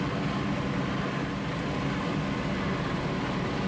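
Tractor engine running steadily, heard from inside the cab as an even, unbroken drone.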